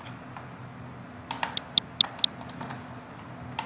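Computer keyboard and mouse clicking: a few single clicks, then a quick burst of about eight clicks between about one and a half and three seconds in, and one more near the end, over a low steady hum.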